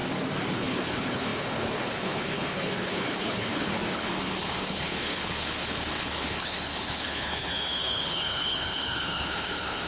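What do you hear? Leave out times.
Jeep engine held at about 2,000 RPM, driving its belt-driven onboard air compressor.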